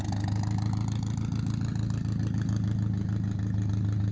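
Engine of a vintage Delage Grand Prix racing car running with a deep, even drone as it pulls away.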